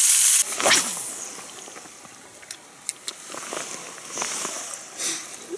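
Fish frying in a pan, sizzling loudly, cut off abruptly under half a second in. Then a single short sharp sound, followed by a quiet stretch with a few faint scattered ticks and rustles.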